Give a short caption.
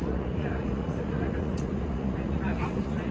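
Budd R32 subway car running, a steady rumble of wheels and motors heard from inside the car.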